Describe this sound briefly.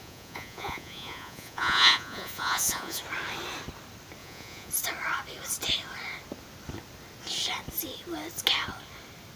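A young boy whispering in short breathy phrases, with pauses between them.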